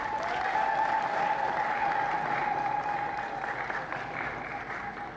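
Audience applauding, a dense patter of many hands, with a steady high tone held underneath it; the clapping thins out and fades near the end.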